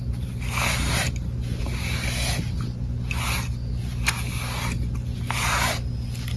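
A series of faint, soft rubbing or scraping strokes, about one a second.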